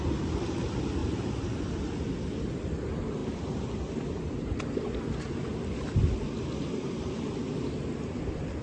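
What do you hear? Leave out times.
Shallow rocky river flowing over stones.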